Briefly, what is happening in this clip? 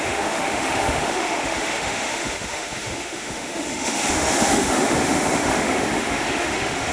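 Ocean surf: waves breaking and washing up a sandy beach.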